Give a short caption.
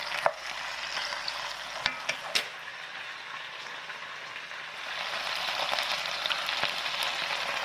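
Pork rib pieces sizzling as they fry in oil in an enamelled cast-iron pot, with a wooden spatula clicking and scraping against the pot as they are stirred.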